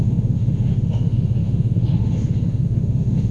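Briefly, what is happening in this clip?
Steady low rumble of a Mercedes-Benz garbage truck's engine driving its Faun Rotopress body while bins are lifted and tipped, heard from inside a car, with faint clanks and short high squeaks.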